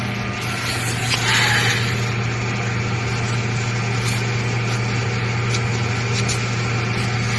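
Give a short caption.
Steady low machine hum of factory equipment.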